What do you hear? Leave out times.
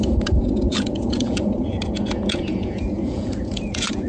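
Pruning shears snipping.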